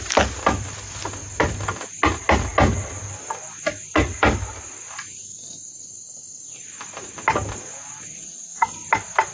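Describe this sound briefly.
Hard tool strikes on bamboo, each with a short ringing tone.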